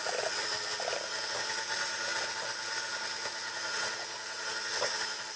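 Electric hand mixer running at a steady speed, its two wire beaters whirring through thin egg-and-sugar batter in a mixing bowl.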